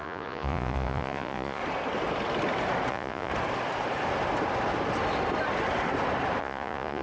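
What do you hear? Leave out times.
Car driving at highway speed, heard from inside the cabin: a steady rush of wind with engine and tyre noise.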